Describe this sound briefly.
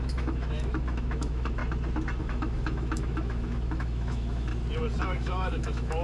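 Excavator engine and hydraulics running steadily under load, heard from inside the cab.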